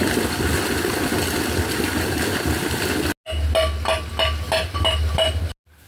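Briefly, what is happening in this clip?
Water running and splashing steadily, fed from a hose, with a low hum underneath.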